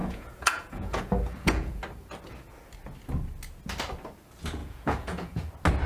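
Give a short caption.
Irregular knocks, clunks and rattles inside an ET22 electric locomotive's cab as it runs along the track.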